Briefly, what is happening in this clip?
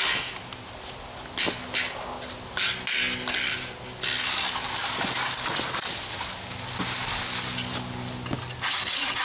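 Bucksaw cutting a thin wooden pole.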